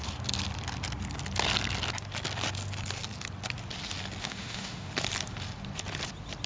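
Thin clear plastic beverage bag and foil packets crinkling irregularly as they are handled, the bag opened and instant coffee tipped into it.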